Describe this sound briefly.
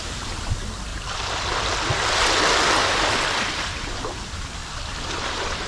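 Small Mediterranean waves breaking and washing ashore.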